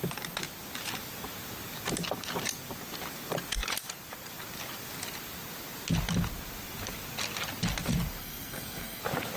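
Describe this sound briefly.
Aluminium poles of a folding camp chair clicking and rattling as the frame is fitted together, with nylon rustling.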